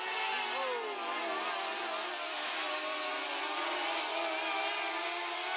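A field of mini late model dirt-track race cars running at speed, several engines overlapping into a steady drone. About half a second in, one engine's pitch falls.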